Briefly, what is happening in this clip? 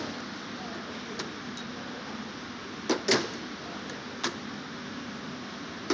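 Steel drawers of an SP roller tool cabinet being pulled open and pushed shut by hand, each one stopping with a sharp metal clunk.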